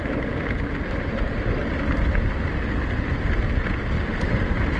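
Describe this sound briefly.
Wind buffeting an action camera's microphone together with mountain bike tyres running over a rough, muddy trail at speed.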